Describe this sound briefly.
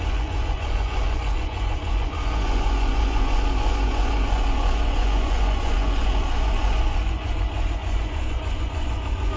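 A crane truck's diesel engine running, driving the hydraulics of a Palfinger SPK23500 knuckle-boom crane as the boom folds down.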